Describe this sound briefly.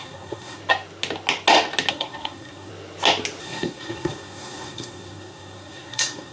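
Sharp clicks and knocks of a humidifier's plastic housing and hand tools such as pliers being handled and set down during reassembly.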